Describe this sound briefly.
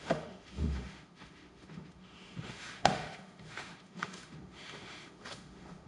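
Pink crunchy slime being squished, pressed and pulled by hand on a wooden tabletop, giving many small irregular pops and clicks.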